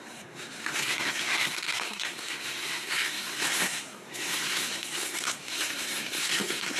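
Plastic bubble wrap and cardboard box flaps being handled and pulled back, crinkling and rustling with many small crackles, starting about half a second in.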